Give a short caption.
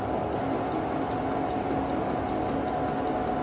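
Milling machine running steadily as its cutter cuts into a blued metal part, a constant machine hum with a steady whine.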